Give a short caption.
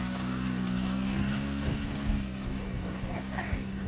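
Quad bike (ATV) engine running with a steady hum.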